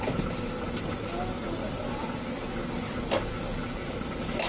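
Low steady room tone with two short clicks near the end, the second the louder: a spoon knocking against spice containers as spices are measured out.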